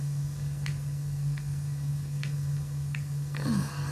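Four light, sharp clicks, irregularly spaced, from taps on a smartphone screen, over a steady low hum. A short sound falling in pitch comes near the end.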